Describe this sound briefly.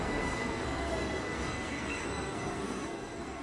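Tama Toshi Monorail train pulling out of the station: a steady rolling rumble with a thin, steady high whine from its drive, slowly fading as it leaves.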